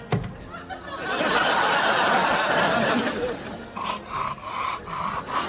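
A short knock, then studio audience laughter that swells about a second in and trails off into a few pulsing laughs.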